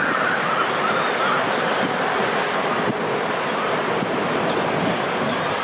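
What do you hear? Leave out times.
Steady, even outdoor rumble and hiss of a rail yard, with a distant diesel-electric locomotive moving slowly.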